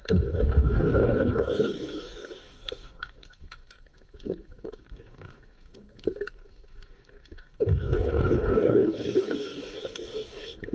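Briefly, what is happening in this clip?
Scuba diver's breathing heard underwater.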